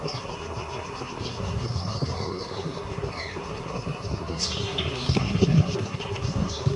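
Distant diesel locomotive hauling a coal train, heard as a steady hum with a low rumble that swells about five and a half seconds in. Birds chirp over it.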